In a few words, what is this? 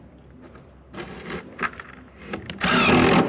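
drill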